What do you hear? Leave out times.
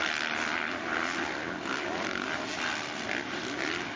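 Engines of several motocross bikes racing past, running hard and overlapping in one continuous drone.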